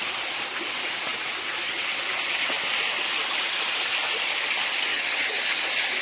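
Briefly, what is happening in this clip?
Stream water running steadily, an even rushing that does not let up.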